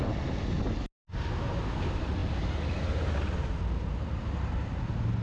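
A motorcycle engine running steadily while riding, with a rush of wind and road noise. The sound drops out completely for a moment about a second in.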